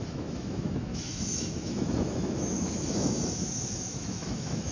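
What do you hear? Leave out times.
Sydney Trains double-deck electric trains running through the station, wheels rumbling over the tracks with a high squeal from the wheels for much of the time.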